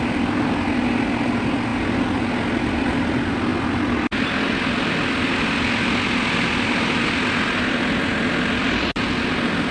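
Steady mechanical drone with no rhythm or change in pitch. It drops out abruptly and briefly twice, about three and a half seconds in and near the end.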